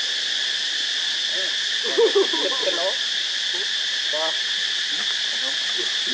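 Steady, high-pitched drone of insects in the trees, faint. A few faint short calls cut in about two seconds in and again a couple of seconds later.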